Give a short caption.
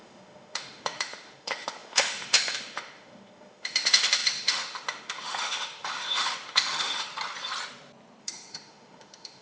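Polished metal parts of an electric coffee grinder being fitted together by hand: scattered clicks, clinks and knocks of metal on metal, with quiet gaps between.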